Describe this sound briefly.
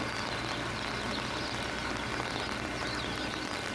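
Diesel-electric locomotive running slowly toward the station at walking pace, a steady engine drone under a crackly noise, with high chirping throughout.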